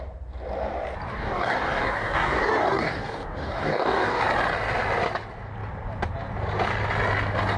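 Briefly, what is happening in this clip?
Skateboard wheels rolling over rough concrete, with a few sharp clacks of the board and trucks hitting the ground.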